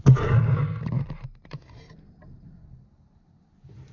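Fabric rustling and being handled, with a sharp click near the start and a few light clicks just after, as the hoodie's chin guard is folded over the zipper end and clipped in place. It fades to quiet after about two seconds.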